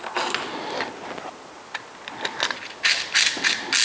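Small metal hardware being handled and fitted on a dolly caster, clinking and scraping lightly as bolts, washers and the wheel go together. Scattered single clicks give way to a quick run of clicks and rattles in the last second or so.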